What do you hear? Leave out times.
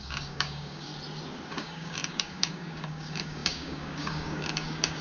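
Scattered light clicks and creaks from a corded electric stapler being handled and positioned against carpet felt on a wooden box, with a faint low steady hum behind.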